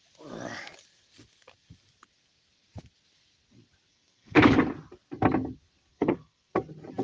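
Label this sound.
hammering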